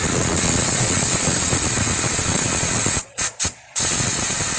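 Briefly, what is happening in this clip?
Spray from a hose nozzle hissing steadily, aimed at a motorcycle engine.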